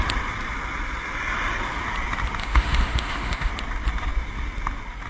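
Wind buffeting the microphone of a helmet-mounted camera while cycling on a road: an uneven low rumble under a steady hiss, with a few faint ticks.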